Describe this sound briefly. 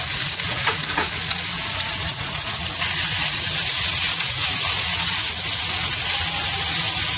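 Chicken strips and vegetables (carrot, capsicum, peas, green chillies) sizzling in hot oil in a frying pan, stirred with a wooden spatula with occasional light scrapes.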